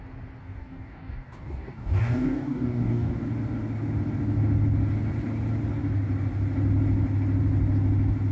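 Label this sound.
car engine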